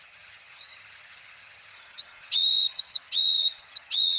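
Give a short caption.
Varied tit calling in several bursts of quick repeated high chirps, each note dropping sharply in pitch, over a steady high background hiss.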